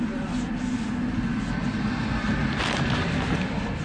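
City street ambience: a steady low rumble of road traffic, with one short sharp noise about three seconds in.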